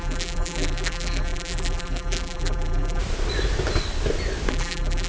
Green Ln, Malton, UK - pheasants leaving roost ...
pheasants leaving roost ... dpa 4060s in parabolic to MixPre3 ... bird calls from ... wren ... blackbird ... treecreeper ... crow ... redwing ... fieldfare ... robin ... red-legged partridge ...